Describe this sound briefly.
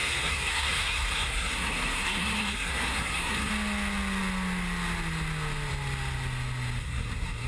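Suzuki GSX-R1000 K7's inline-four engine at track speed.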